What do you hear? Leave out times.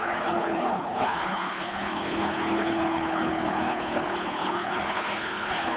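Car engine held at high revs through a tyre-smoking burnout, with the rear tyres squealing as they spin.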